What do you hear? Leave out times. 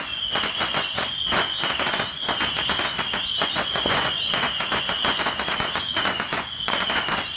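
Fireworks going off nonstop: dense, continuous crackling and popping, with a steady high-pitched tone running underneath.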